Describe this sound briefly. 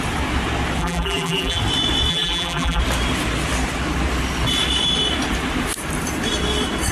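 Steady road-traffic noise with a few short horn toots.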